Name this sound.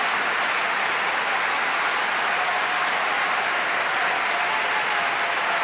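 audience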